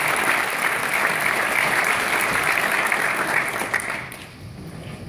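Audience applauding, a dense patter of clapping that dies away about four seconds in.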